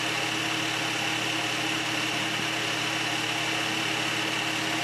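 Steady room hum and hiss with a faint, constant high whine, unchanging throughout.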